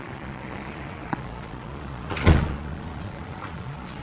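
A dishwasher drawer is pushed shut by hand: a light click just over a second in, then a single thump as it closes about two and a half seconds in.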